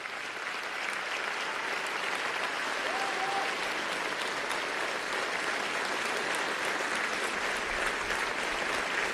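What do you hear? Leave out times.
Audience applauding.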